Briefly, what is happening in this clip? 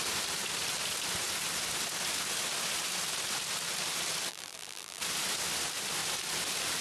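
Heavy wind-driven rain pouring down in a summer thunderstorm: a loud, steady, dense hiss full of fine drop impacts.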